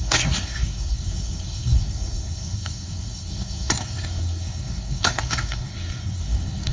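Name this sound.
whip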